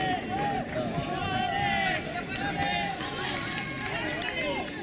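Several voices shouting across an open football pitch during play: short, high, rising-and-falling calls, one after another, over a steady outdoor background.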